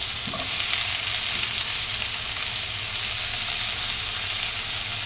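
Tomato wedges sizzling steadily in hot oil in a frying pan. A few sharp crackles near the end come as sliced onion goes into the pan.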